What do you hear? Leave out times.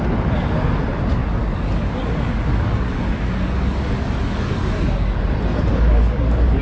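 Busy city street: road traffic running steadily.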